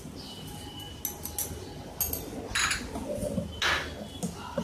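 A few scattered clinks and knocks of a steel spoon and glass bowls being handled on a kitchen counter. The loudest knock comes about three-quarters of the way through, another a second earlier.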